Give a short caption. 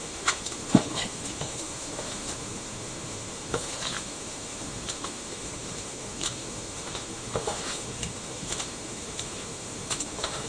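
Raw marinated chicken pieces set down by hand on potatoes in a parchment-lined foil tray: scattered soft clicks and crinkles of paper and foil.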